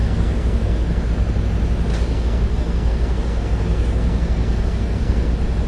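Steady low mechanical drone with a constant hum, like a motor or engine running, and a single sharp click about two seconds in.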